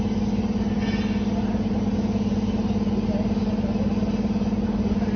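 Electric samosa and pani puri sheet-making machine running: a steady motor hum with a fast, even pulsing from its drive.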